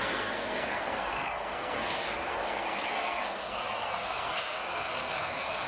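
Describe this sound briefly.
Panavia Tornado's twin RB199 turbofans on landing approach, gear down: a loud, steady jet noise.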